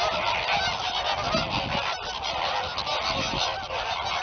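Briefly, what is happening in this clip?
A large flock of flamingos calling together.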